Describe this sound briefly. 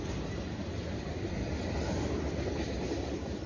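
Mixed freight train rolling past, its wheels clattering over the rail joints with a steady low rumble.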